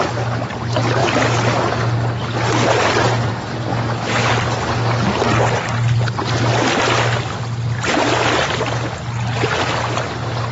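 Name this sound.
waves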